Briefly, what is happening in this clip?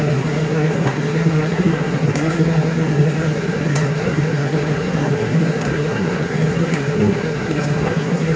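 Air fryer running with a steady motor-and-fan hum.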